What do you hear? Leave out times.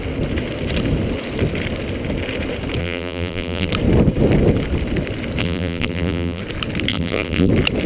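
Mountain bike descending fast on a dirt road: wind rushing over the microphone and tyres rolling on grit, with scattered rattles and knocks from the bike over bumps.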